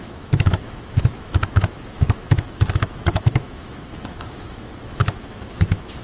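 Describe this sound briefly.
Computer keyboard typing.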